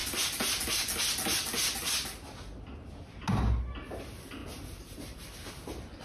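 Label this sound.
spray bottle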